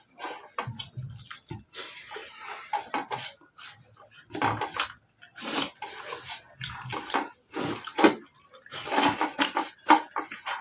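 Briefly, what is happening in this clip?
Two people eating rice and curry by hand from steel plates: fairly quiet, irregular chewing and mouth sounds mixed with fingers squishing rice against the metal plates.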